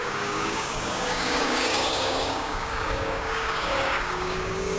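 Engines of several sports cars running and accelerating one after another, their engine notes rising and falling and overlapping.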